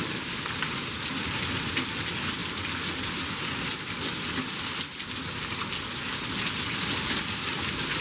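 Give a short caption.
Torrential rain mixed with small hail pelting concrete and the roofs of parked trailers, a dense steady hiss peppered with sharp ticks of hailstones, during a severe thunderstorm.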